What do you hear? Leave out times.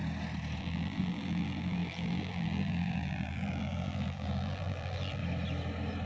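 Sonalika DI-50 RX diesel tractor engine running steadily under load while it tills wet, muddy ground. It grows slowly louder as the tractor comes closer.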